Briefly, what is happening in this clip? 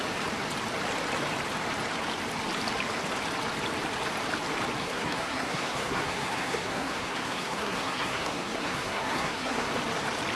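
Waterfall water rushing steadily, a constant noise that does not let up.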